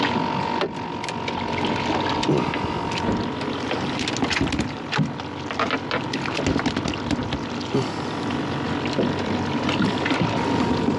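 Water slapping against the hull of a small drifting boat, with scattered knocks and clicks from handling on deck and a faint steady tone underneath.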